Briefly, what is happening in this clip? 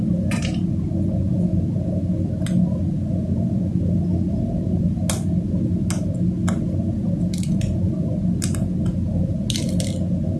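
Small clicks and rustles of handling, a matchstick and crumpled paper moved by hand, over a steady low hum.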